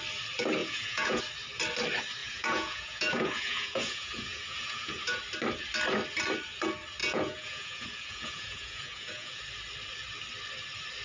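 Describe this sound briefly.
Chicken pieces sizzling in hot oil with garlic, onion and ginger in a stainless steel pot while being stirred, the first searing stage of chicken tinola.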